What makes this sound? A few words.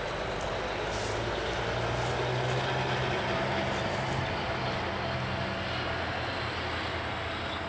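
train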